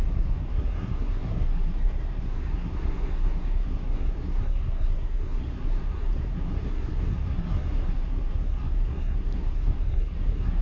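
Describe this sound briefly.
Steady low rumble of road and engine noise heard from inside a Ram pickup truck's cabin while it drives along a paved road.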